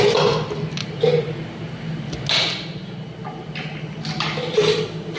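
Aari hook needle punching through cloth stretched taut on an embroidery frame and scooping sugar beads from a plastic lid: a series of short taps and rasps about a second apart, over a low steady hum.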